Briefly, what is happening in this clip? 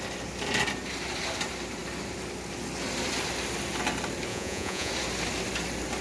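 Self-loading concrete mixer's engine running steadily with a held hum while wet concrete slides down its chute onto the road slab, with scattered scrapes and knocks throughout.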